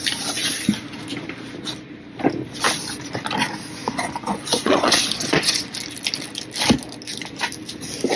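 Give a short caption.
Scissors cutting packing tape on a cardboard shipping box and the flaps being pulled open: irregular scrapes, snips and sharp cardboard cracks, each short and separate.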